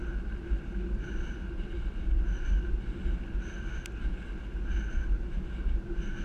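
Bicycle tyres rolling fast over a gravel forest track, with wind rumbling on the bike-mounted camera's microphone. A faint tone swells and fades about every second and a quarter, and a short high chirp sounds about four seconds in.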